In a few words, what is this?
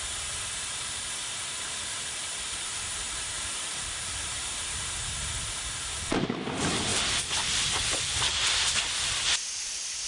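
ball burst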